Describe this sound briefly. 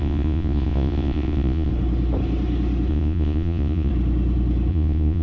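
Boat engine running steadily, a low, even rumble heard on board.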